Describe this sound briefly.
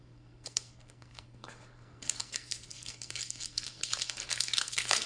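A few light clicks and taps as trading cards are handled.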